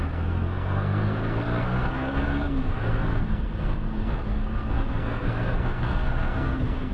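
Sport motorcycle's engine accelerating: its pitch climbs for about three seconds, drops sharply at a gear change, then climbs again and levels off near the end.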